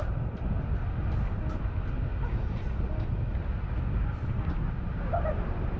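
Waterfall pouring into a plunge pool close by, a steady deep rush of falling water.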